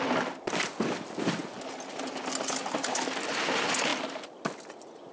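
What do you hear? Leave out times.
Mountain bike ridden fast down a dusty dirt trail: tyres crunching and skidding on dirt and loose stones, with sharp knocks and rattles from the bike over bumps, louder as it passes close by.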